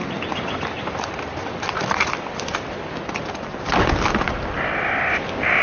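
Male Nubian ibex clashing horns: one sharp crack about four seconds in, with lighter knocks and clatter around it. Near the end come two short pitched calls, about a second apart.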